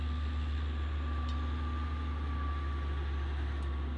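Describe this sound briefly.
Large farm tractor's diesel engine running steadily under load while ploughing.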